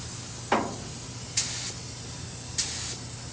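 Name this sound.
spray gun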